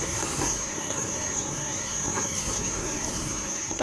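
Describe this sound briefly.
Crickets chirring steadily at night.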